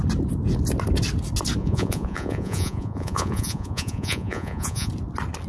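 Pickleball paddles striking the hard plastic ball in a rally: six sharp pocks, roughly one a second, some louder than others. Between the hits, shoes scuff and shuffle on the hard court.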